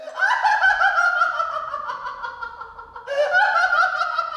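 A man laughing in a high-pitched falsetto, in two long bouts of rapid laugh pulses, each sliding down in pitch. The second bout starts about three seconds in.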